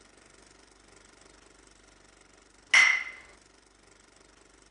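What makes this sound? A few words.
bang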